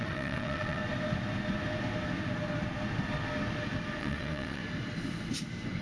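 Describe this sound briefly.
NJ Transit train of Comet passenger cars, hauled by an ALP-46 electric locomotive, rolling past close by at steady speed: a loud, steady rumble of wheels on rail.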